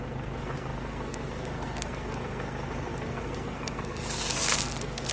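A vehicle engine idling steadily, with a loud burst of hissing noise near the end.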